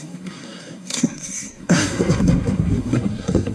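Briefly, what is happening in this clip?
Splashing and knocking as a small largemouth bass is reeled in and landed in a kayak.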